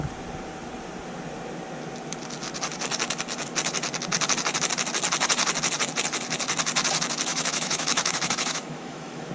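A nail file rasping in quick, rapid strokes against a guinea pig's upper front teeth, filing them down; the filing starts about two seconds in and stops abruptly about a second before the end.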